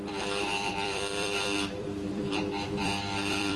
Lörick, Düsseldorf, Deutschland - Düsseldorf, Wevelinghoferstr, kybernetic op art objects
The sound of kybernetic op art objects of the private collection of Lutz Dresen. Here no.05 a metal needle on a string attached to a wooden board with an electro magnetic motor inside.
soundmap nrw - topographic field recordings, social ambiences and art places
Düsseldorf, Germany